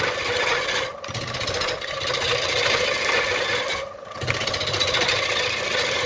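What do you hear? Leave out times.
A belt-driven wood lathe spins a large wooden blank while a turning tool cuts into it, making a steady rough scraping and tearing of wood as shavings fly off.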